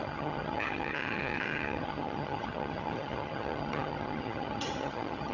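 Wooden craft sticks clicking and tapping as they are handled and set in place. Two sharp clicks come about a second in and fainter ticks follow later, over a steady low hum.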